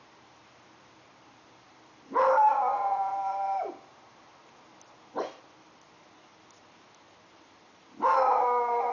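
A dog howling: two long, steady howls about a second and a half each, each dropping in pitch as it ends, with a short call in between.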